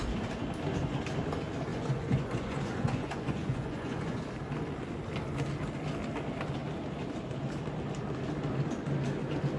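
EM gauge model O4/7 steam locomotive and empty mineral wagons running along the track: a steady low running rumble with scattered small clicks from the wheels.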